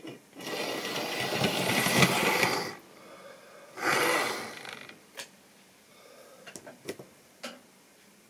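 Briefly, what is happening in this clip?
Model railway locomotives running past close by: small electric motors whirring and wheels clicking over the track.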